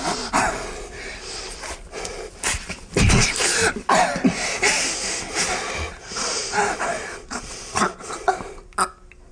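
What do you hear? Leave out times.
A person being choked: ragged gasps, wheezes and coughs in irregular bursts.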